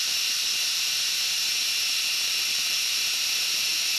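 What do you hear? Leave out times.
Milling machine spindle running a small tap drill into a cast eccentric strap, a steady high whine, drilling the tap hole for a 2-56 threaded oil-cup hole.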